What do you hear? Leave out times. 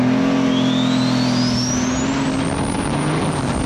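Turbocharged diesel engine of a lightweight super stock pulling tractor running hard under load with the sled.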